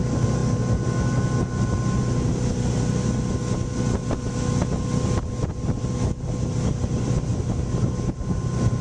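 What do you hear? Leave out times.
Motorboat engine running at a steady towing speed, an unbroken drone with rushing wind buffeting the microphone over it.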